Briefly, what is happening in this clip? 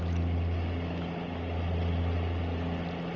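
A boat engine drones steadily.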